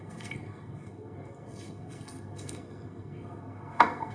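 A hand rubbing and turning marinated fish pieces in a bowl: soft wet squishing with faint clicks against the bowl, over a low steady hum. One short louder sound comes about three and a half seconds in.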